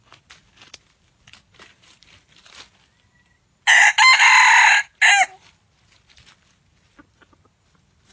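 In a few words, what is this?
rooster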